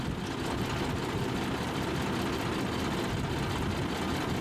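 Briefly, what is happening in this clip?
Tractor-mounted combine harvesters running steadily as they cut a standing grain crop, their engines giving a continuous heavy drone.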